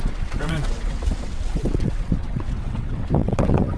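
Wind buffeting the microphone and water rushing past the hulls of a trimaran under sail, with indistinct crew voices now and then.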